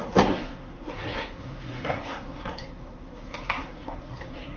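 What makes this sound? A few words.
knife and plate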